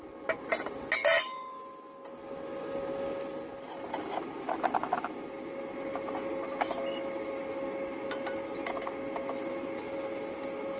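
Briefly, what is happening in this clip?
Thin-walled galvanized steel square tube clinking and knocking as pieces are handled and set down on a concrete floor: a scattering of short, sharp metallic clinks.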